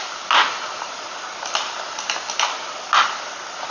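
Laptop trackpad clicks: several faint paired clicks and two sharper, louder ones, about half a second in and again just after three seconds, as answers are picked in a timed quiz.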